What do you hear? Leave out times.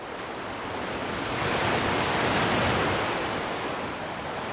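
Sea surf.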